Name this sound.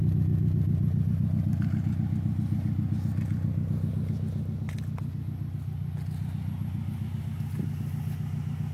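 car engine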